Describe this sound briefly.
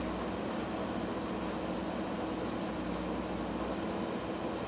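Diesel engine of a JCB 3DX backhoe loader running steadily while the backhoe arm digs soil, an even, unbroken drone.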